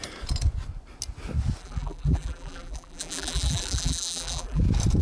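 Via ferrata climbing gear clinking and rattling: metal carabiners and lanyard hardware knocking together in short clicks and a jangle, over dull thumps of movement.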